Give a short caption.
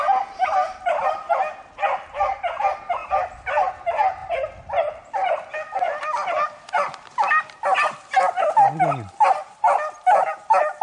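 Beagles baying on a rabbit's track.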